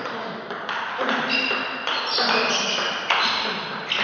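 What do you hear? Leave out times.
Table tennis ball clicks.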